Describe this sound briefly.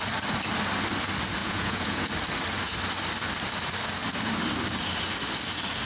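Thick bone-in steak sizzling on a grill grate over hot charcoal, with scattered crackles and pops.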